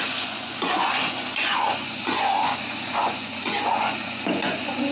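Metal spatula scraping and knocking against a metal kadhai as thick tomato masala is stirred, a stroke roughly every second, over a steady frying sizzle.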